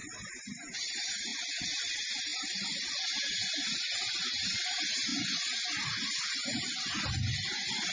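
Aluminium pressure cooker on a gas stove hissing steadily as steam escapes at its weight valve.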